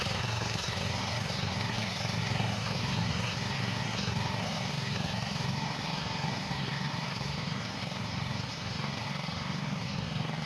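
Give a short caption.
AGT Industrial H15 mini excavator's small engine idling steadily.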